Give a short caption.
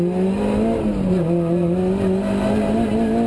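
Ford Puma rally car's engine heard from inside the cabin, driven hard.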